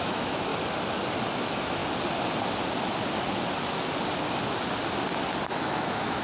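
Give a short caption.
Brown floodwater rushing across a submerged road and pouring off its edge in a continuous cascade, a steady, even rush of water.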